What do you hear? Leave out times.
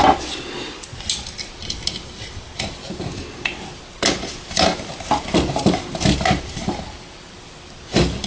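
Irregular clicks, taps and clinks of a screwdriver and small metal parts as a wire is fastened into a pushbutton switch's screw terminal.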